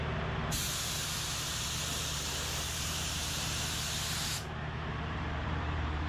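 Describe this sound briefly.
Gravity-feed spray gun hissing as it sprays a coat of primer, in four trigger-held passes with short pauses between.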